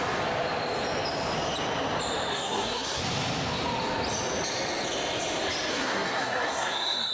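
Volleyball-hall din between rallies: voices of players and spectators and a ball bouncing on the court floor, echoing in the big hall. About six and a half seconds in, a high steady whistle starts, the referee's whistle.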